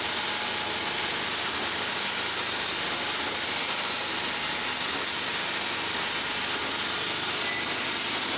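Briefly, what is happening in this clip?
DVBS-05.1 twin-shaft concrete mixer, 14 kW electric drive, running with its paddle shafts turning through the mix in the trough. A steady, loud mechanical noise.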